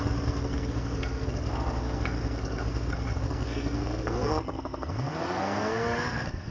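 Old snowmobile engines running steadily with a few clicks. About four and a half seconds in, one sled's engine revs up in a long rising whine as it pulls away.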